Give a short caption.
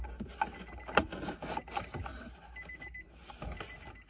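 Plastic interior trim clips clicking and knocking as a console trim panel is pried loose by hand. Through it, the vehicle's warning chime beeps in short spells: it keeps sounding because the key has to stay in the ignition with the power on.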